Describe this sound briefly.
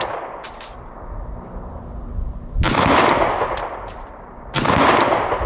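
Three slow, deliberate 9mm handgun shots.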